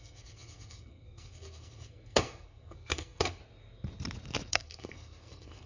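Handling noises at a repair bench: one sharp click about two seconds in, the loudest, then a run of smaller clicks and scrapes, over a steady low hum.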